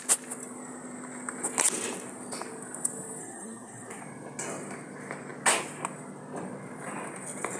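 Scattered sharp knocks and rattles at a wire-mesh rabbit hutch, several of them, over a steady high hiss and a faint low hum.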